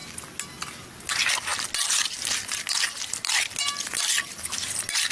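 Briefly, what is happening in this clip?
Food being stirred in a pan: a utensil scrapes and clinks against the pan in many short, irregular strokes over a steady frying sizzle.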